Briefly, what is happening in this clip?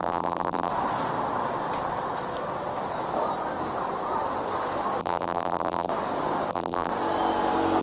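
Steady street-traffic noise.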